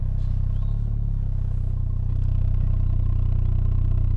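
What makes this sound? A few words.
truck engine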